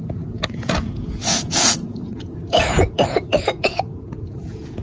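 A child coughing on purpose, acting out a sick doll: two breathy coughs about one and a half seconds in, then a quick run of about six coughs near the middle.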